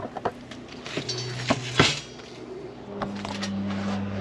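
Light clinks and knocks of thin stainless-steel panels as a folding grill's lid is seated, several in the first two seconds. A steady low hum carries on underneath and grows louder from about three seconds in.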